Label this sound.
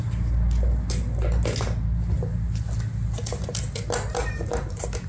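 cat toy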